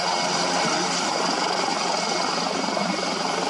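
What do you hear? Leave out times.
Eurocopter EC725 helicopter hovering and flying, its rotor and twin turboshaft engines running with a steady high turbine whine.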